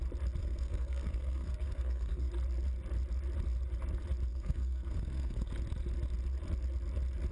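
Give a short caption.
Steady low rumble of a vehicle travelling along a grassy forest track, heard through a camera mounted on the vehicle, with wind on the microphone and occasional knocks as it goes over bumps.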